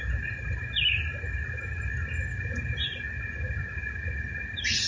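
Small birds chirping: four short, falling chirps a second or two apart, faint, over a steady high-pitched hum, with a brief rustling burst near the end.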